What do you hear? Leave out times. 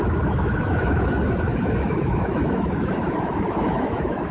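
New York City subway train in the station.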